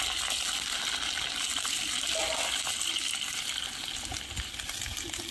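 Cauliflower frying in a metal kadhai, sizzling steadily, while a metal slotted spoon stirs it and clinks and scrapes against the pan.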